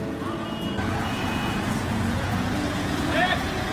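Street background of traffic rumble and people talking, with a brief high-pitched wavering sound about three seconds in.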